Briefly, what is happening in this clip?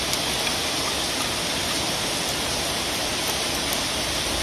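Steady rain falling: an even hiss with scattered sharper drops ticking on nearby surfaces.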